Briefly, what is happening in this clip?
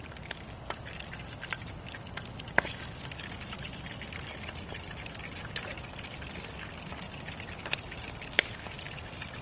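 Water trickling and dripping over a steady low hiss, with scattered small ticks.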